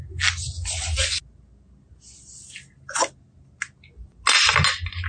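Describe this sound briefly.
Hard plastic containers being handled and set down: a run of sharp plastic clicks and knocks with dull thumps.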